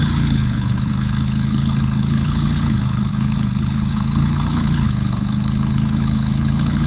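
McLaren 570S twin-turbo V8 idling steadily as the car creeps down the transporter ramp.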